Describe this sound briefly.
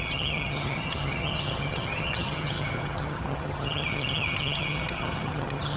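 Small campfire of split kindling crackling with sharp pops over a steady low rush, while a bird calls in repeated runs of short, falling chirps.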